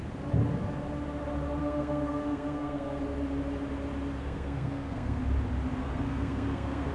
Funchal - ceremony
This is a recording I made from the balcony of a ceremony I couldn't identify but that could be heard from afar. Sinister and immersive...